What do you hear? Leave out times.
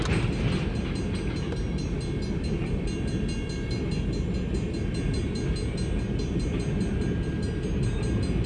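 Freight train of tank cars rolling past, a steady low rumble heard from inside a car's cabin.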